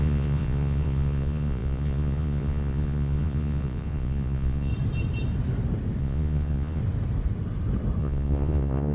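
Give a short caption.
Wind rushing over the microphone of a camera riding on a moving bicycle, a steady low rumble, mixed with the sound of city street traffic.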